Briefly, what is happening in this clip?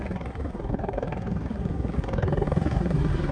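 Light spraying helicopter flying low overhead.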